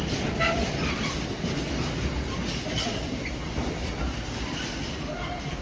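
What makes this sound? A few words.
freight train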